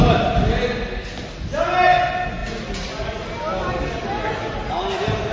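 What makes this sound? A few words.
body impact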